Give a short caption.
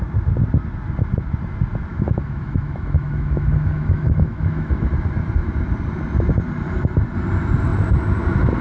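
V/Line VLocity diesel multiple unit accelerating away from the platform and passing close by, its diesel engines running under load.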